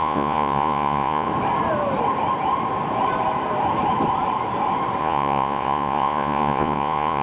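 Ambulance siren sounding continuously in fast repeating rises and falls, over the steady noise of heavy city traffic.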